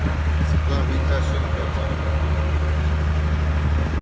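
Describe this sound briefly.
Diesel generator running with a steady low drone. It is carrying part of the load of an 11 kW solar-hybrid submersible pump.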